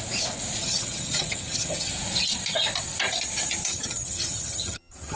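Irregular sharp metallic clicks and ticks from an adjustable oil filter wrench as it is fitted and worked in small turns on a tight, cramped spin-on oil filter.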